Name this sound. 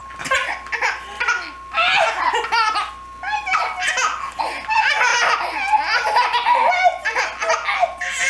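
baby laughter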